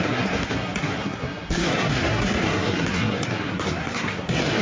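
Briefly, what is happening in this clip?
A 54-shot fireworks cake (battery) firing 20 and 25 mm shots in rapid succession, launches and bursts running together in a continuous barrage. The volley surges loud again abruptly several times as new sequences begin.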